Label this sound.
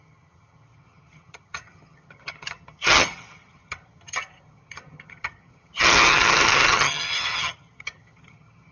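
impact wrench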